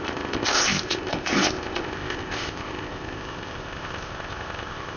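The 1997 Toyota Hiace Regius's engine idling steadily, heard from inside the cabin. In the first two seconds there are a few brief rustles and knocks as a pleated window curtain is handled.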